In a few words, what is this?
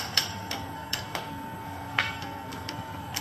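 wrench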